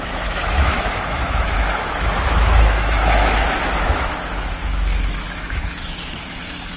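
Gusting wind on the microphone, a low rumble that swells and eases, over a steady wash of small waves on a shingle beach.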